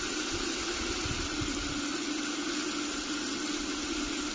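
Small 3D-printed Pelton hydro generator running on a water jet from a hose, with the Pelton wheel turning a NEMA17 stepper motor as a generator: a steady rush of water with a steady low tone under it.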